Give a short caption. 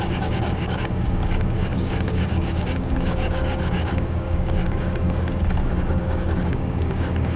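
Pen stylus scratching on a drawing tablet in runs of quick, short sketching strokes with brief pauses between them, faint over a steady low hum.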